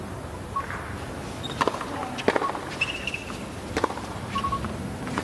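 Hushed crowd hum under a handful of sharp, irregular ball bounces on a hard tennis court as the server readies to serve, with a few short, high chirps.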